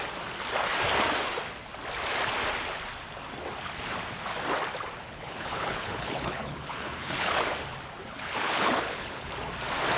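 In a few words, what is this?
lake waves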